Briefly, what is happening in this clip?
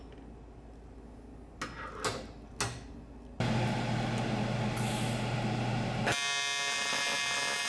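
A TIG welder's arc buzzing steadily as it melts aluminum in a small steel box for casting.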